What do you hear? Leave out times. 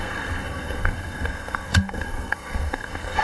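A snowboard sliding over packed snow, heard from a helmet-mounted camera, with wind rumbling on the microphone.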